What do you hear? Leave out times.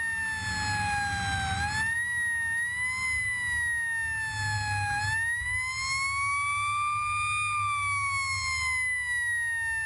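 Fire engine siren wailing over the truck's engine rumble.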